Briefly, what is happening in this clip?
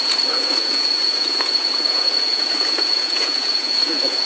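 Steady outdoor forest ambience: an even hiss with a constant high-pitched whine and a few faint scattered ticks.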